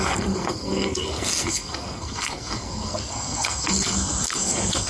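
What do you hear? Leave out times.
Close-up eating sounds of rice noodles, fried egg and green chili peppers being chewed and slurped.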